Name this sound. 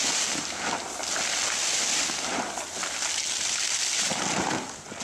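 corn kernels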